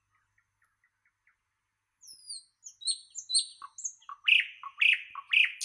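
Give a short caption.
Thrush nightingale singing: loud phrases of rapidly repeated notes and clicking trills.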